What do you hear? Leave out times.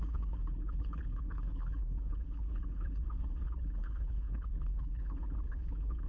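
The canoe's newly fitted motor runs steadily on the water, a loud low hum with a heavy rumble.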